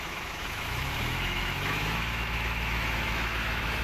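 John Deere tractor's diesel engine revving up about a second in, then holding at the higher speed as it takes the strain of towing a rotavator on a rope.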